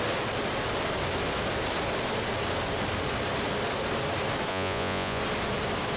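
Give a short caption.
Steady rush of rainwater pouring into a berkeh (water reservoir) while rain falls.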